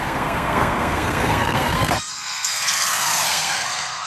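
World's fastest film drone, with its electric motors and propellers whining at full speed over a rush of wind. About two seconds in, the low rush cuts out abruptly, leaving a thinner high whine that slides up and down in pitch.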